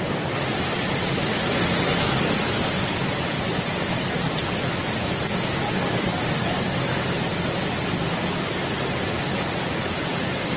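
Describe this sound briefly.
Heavy rain pouring steadily onto a wet road.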